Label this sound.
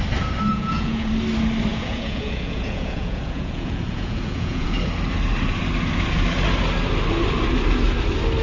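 truck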